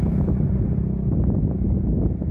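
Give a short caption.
A quad bike (ATV) driving past at road speed.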